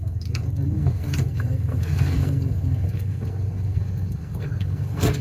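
Water dripping and sloshing around freshly netted fish in a boat's basin, over a steady low rumble, with scattered light clicks and a sharp knock near the end.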